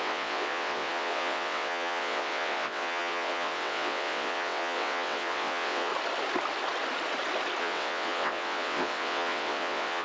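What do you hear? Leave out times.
Shallow river rushing over stones, a steady rush of flowing water with a few faint short knocks here and there.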